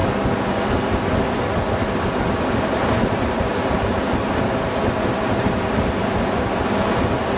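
Loud, steady ship engine-room machinery noise: a constant rush with several steady hum tones underneath, unchanging throughout.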